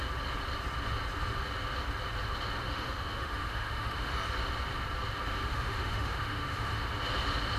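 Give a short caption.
Steady low rumble of a vehicle driving along a road, with wind and road noise.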